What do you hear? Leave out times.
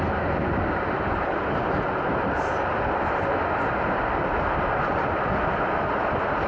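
Tram running along its rails, heard from on board.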